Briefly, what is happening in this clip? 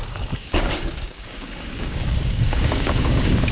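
Mountain bike rolling fast down a rooty dirt trail, with wind buffeting the microphone.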